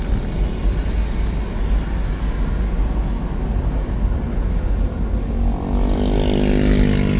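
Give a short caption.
An old car being driven, heard from inside the cabin: a steady low rumble of engine and road noise.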